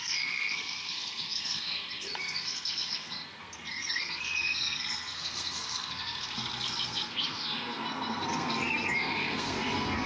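Several songbirds singing and chirping, with rapid trills and short whistles. A low, steady noise grows louder over the last few seconds.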